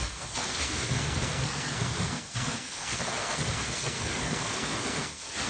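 A 2.5-inch fire attack line with a 1 1/8-inch smooth-bore tip flowing a solid stream, a steady heavy rush of water striking the ceiling and walls and splashing down like a downpour. The noise dips briefly three times.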